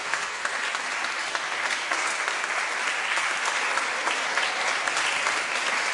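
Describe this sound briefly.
A large audience applauding steadily in a dense, sustained ovation.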